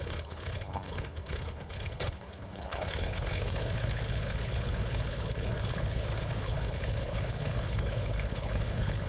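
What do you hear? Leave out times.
Stearman biplane's radial engine starting.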